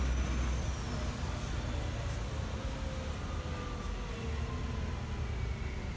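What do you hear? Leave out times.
ADL ALX400 Trident double-decker bus on the move, heard from inside on the upper deck.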